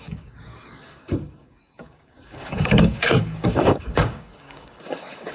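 Locker doors being handled: a single knock about one and a half seconds in, then a quick run of loud knocks and bangs for about a second and a half, a little under three seconds in.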